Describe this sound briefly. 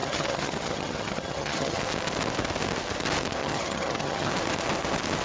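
Dense crackling hiss full of fine clicks.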